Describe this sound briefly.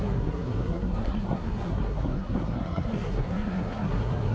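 Fishing boat running at speed under its 90 hp outboard motor: a steady engine drone mixed with heavy wind buffeting on the microphone.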